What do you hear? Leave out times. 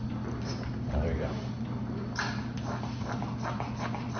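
Light clicks and taps of a metal measuring cup and containers being handled on a countertop while foam hand wash is dispensed.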